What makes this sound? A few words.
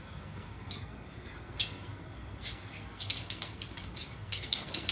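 dog claws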